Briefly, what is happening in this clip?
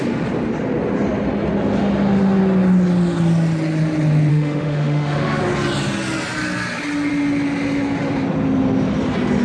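Endurance race cars passing at speed one after another, about five in all. Each engine note falls in pitch as the car goes by.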